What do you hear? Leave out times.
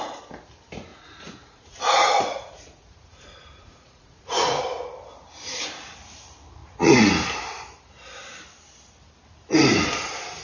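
A man breathes hard from the effort of squats holding a cinderblock.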